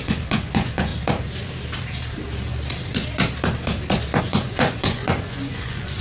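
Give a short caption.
A heavy round stone pounding a pile of white slate pencils, each blow a sharp crack as the chalky sticks snap and crunch.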